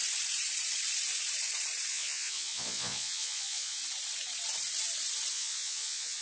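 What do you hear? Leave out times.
Crab curry frying in a nonstick wok, a steady sizzle throughout.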